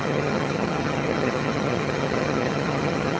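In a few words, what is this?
reversing alarm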